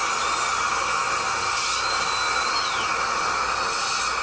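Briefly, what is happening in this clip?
Dental drill whining in repeated short runs, each rising in pitch and falling back, over a steady hiss and a constant high tone.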